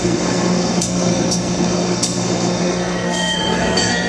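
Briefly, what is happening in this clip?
Amtrak passenger train moving past along a station platform: a steady low hum with repeated sharp clicks from the wheels over the rails.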